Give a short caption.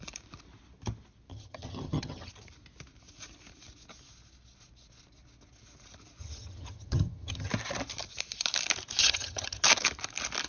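Trading cards being shuffled and handled with soft rustles.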